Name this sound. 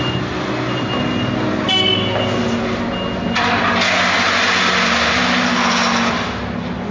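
reversing alarm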